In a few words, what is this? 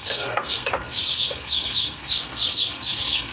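cricket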